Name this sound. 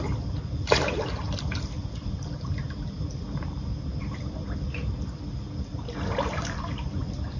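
swimming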